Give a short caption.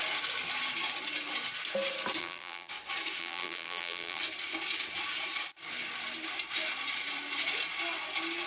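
A bundle of thin bamboo sticks stirring grains in a small black pot, making a constant irregular clicking and scraping. Behind it is the steady hiss and crackle of a wood fire under the pot.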